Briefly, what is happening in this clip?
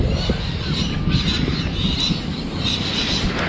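Steady rumble of wind on the microphone over open water.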